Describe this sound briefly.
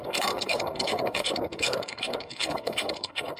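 Action camera strapped to a running dog's vest, rattling and knocking with every stride, with rustling and thudding from the dog's movement.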